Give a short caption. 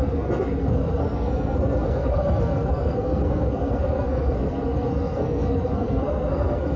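Cabin noise of a JR West 225 series electric commuter train on the move, heard from inside the passenger car: a steady rumble with a faint, slightly wavering hum.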